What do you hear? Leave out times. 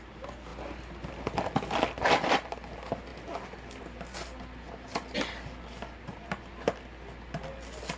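Plastic inner bag of a cereal box crinkling and rustling as it is handled and opened, with scattered clicks and taps.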